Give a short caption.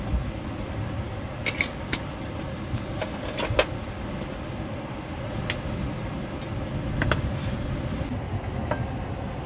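Heavy rain on the vehicle's roof and windows, a steady low rumble, with several sharp metal clinks as a stainless gooseneck kettle and its lid are handled and set down on a wooden lid.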